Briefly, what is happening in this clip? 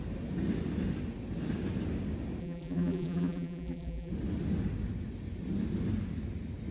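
Freight train of covered hoppers and a flatcar rolling past.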